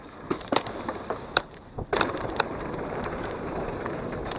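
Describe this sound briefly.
Downhill mountain bike riding fast over a dirt trail: a steady rush of tyres on dirt with several sharp clacks and rattles from the bike over bumps.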